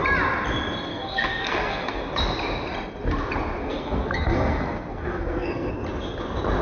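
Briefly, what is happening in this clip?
Badminton rally sounds: several sharp racket strikes on the shuttlecock.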